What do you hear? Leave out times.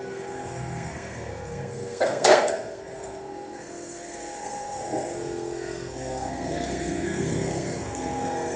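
Steady machinery hum with metal knocks.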